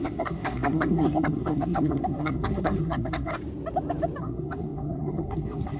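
Backyard chickens clucking, a fast run of short clucks several a second over a steady low hum; the clucking thins out briefly past the middle, then picks up again.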